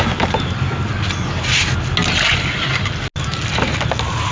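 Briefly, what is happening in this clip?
Boiled chicken feet tipped into a plastic basket: a few short rustling, clattering bursts over a steady low hum.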